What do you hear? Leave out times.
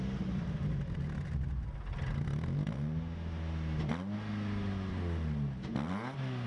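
Mazda Miata NB's four-cylinder engine on its stock exhaust, starting and idling.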